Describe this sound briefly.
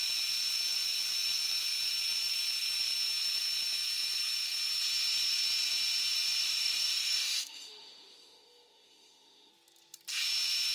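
Milling machine spindle running with an end mill spot-facing the screw bosses of a cast eccentric strap: a steady high whine.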